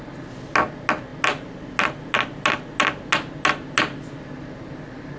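A run of about eleven sharp taps, roughly three a second, from a hard plastic trading-card holder being knocked against a wooden desk.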